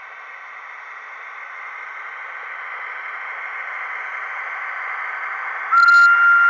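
H0-scale model train running on its track: a steady hiss of wheels and motor that grows slowly louder. About six seconds in, a sudden loud high-pitched tone starts and holds, rising slightly in pitch.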